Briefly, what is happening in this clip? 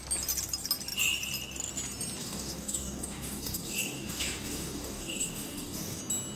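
Tinkling chimes: many short, high ringing notes scattered throughout, over a low steady hum.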